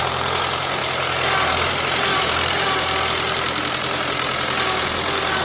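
Small farm tractor's engine running steadily at low revs while its tipping trailer is raised to dump a load of harvested mung bean plants.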